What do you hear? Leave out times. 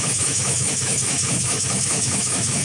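HighTex 71008R heavy-duty automatic bar-tacking sewing machine running, stitching a zigzag bar tack through climbing rope with an even, rapid run of needle strokes. A steady high hiss runs under the stitching.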